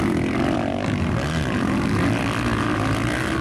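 Several 250cc motocross bikes racing, their engines revving up and down over one another in a steady, overlapping mix.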